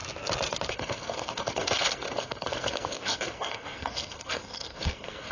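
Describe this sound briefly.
Hands handling a motorcycle's front turn-signal indicator at its fairing mount: plastic clicks, scrapes and handling noise.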